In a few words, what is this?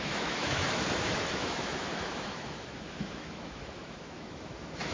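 waves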